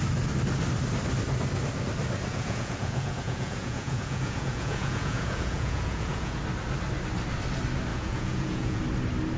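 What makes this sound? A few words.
steam locomotive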